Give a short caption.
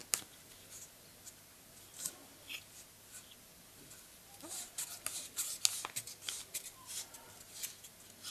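Wine cork being twisted off the steel corkscrew of an old Soviet folding multi-tool knife.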